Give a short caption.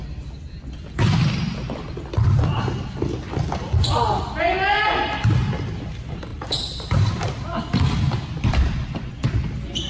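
Volleyballs being struck and bouncing on a gym floor, a string of sharp smacks and thuds that echo in a large hall, with players' voices between them.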